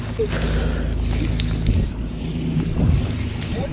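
Wind rumbling on the microphone over a steady low hum, on open water.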